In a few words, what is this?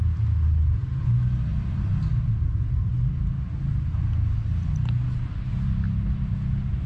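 brake caliper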